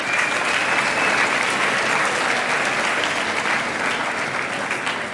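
A large audience applauding steadily, the clapping beginning to ease off near the end.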